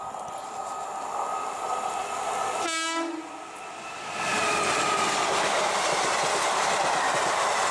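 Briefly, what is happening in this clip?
Indian express passenger train hauled by a WAP-4 electric locomotive approaching and passing at speed.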